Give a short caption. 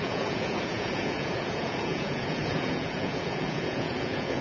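Express train of LHB coaches running through a station at speed.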